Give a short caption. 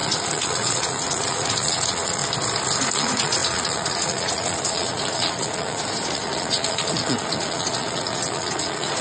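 Shower water spraying steadily from a showerhead into a bathtub, a constant hiss.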